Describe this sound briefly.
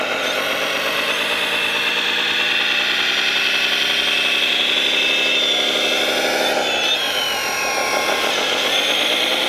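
1/14-scale RC construction models running on electric drive: motors and gearing whine and rise and fall in pitch as the machines speed up and slow.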